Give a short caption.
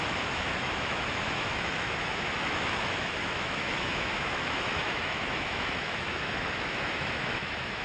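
Steady wind rushing over the microphone of a camera mounted outside a Cessna 182, with the plane's engine underneath, as it lands and rolls out on a dry lakebed.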